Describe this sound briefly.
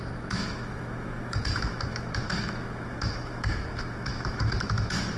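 Typing on a computer keyboard.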